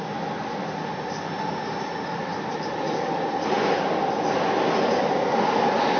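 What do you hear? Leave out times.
A Vancouver SkyTrain train approaching on the adjacent track through an underground station, growing steadily louder as it nears.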